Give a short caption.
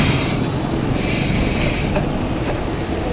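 Steady wind rush on the microphone and tyre rumble from a mountain bike rolling along a concrete street.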